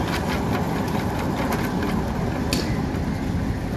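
Concrete road-paving screed running, its row of vibrator motors and engine making a steady mechanical hum with a fast rattle. A single sharp click about two-thirds of the way through.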